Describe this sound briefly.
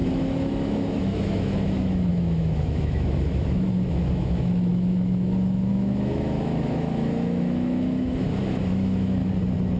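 MGB GT V8's V8 engine heard from inside the cabin at racing speed, loud throughout. Its note climbs and drops back again and again as the car accelerates and lifts off through the wet lap.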